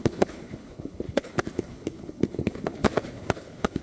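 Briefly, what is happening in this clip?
Consumer fireworks going off continuously: a rapid run of pops, bangs and crackles.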